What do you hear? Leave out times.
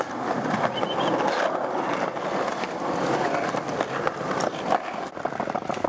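Skateboard wheels rolling on concrete, a continuous rough rumble broken by many short clacks and knocks of the board.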